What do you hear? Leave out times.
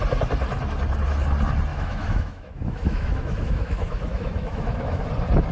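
Wind buffeting a phone's microphone.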